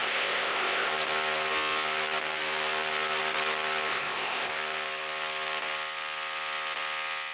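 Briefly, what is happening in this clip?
Double-resonant solid-state Tesla coil firing continuously, its arcs giving a loud, steady, harsh buzz at the interrupter's pitch.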